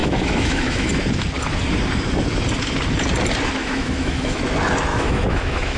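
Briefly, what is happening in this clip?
Mountain bike rolling fast down a dirt flow trail: steady tyre rumble and wind buffeting on the action camera's microphone.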